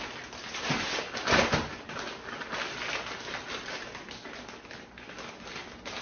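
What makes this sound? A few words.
plastic bag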